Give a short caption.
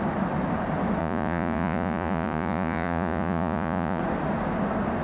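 Biesse Rover A 5-axis CNC router's spindle running and cutting a wooden workpiece: a steady, loud machine noise with a low hum underneath.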